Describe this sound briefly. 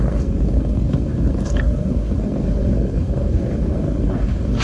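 A kitten purring softly and steadily, a low, fast, even rumble.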